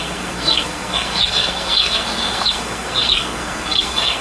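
Small birds chirping, short high notes repeating irregularly two or three times a second, over a faint low hum.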